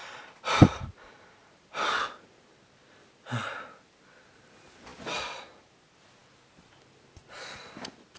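A man gasping sharply as he wakes with a start, then breathing heavily in four long, separate breaths.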